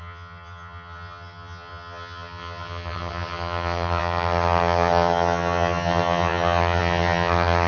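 A passenger train hauled by two diesel locomotives approaches and passes. The engine and rail noise grows steadily louder over the first five seconds, then holds steady as the coaches roll by.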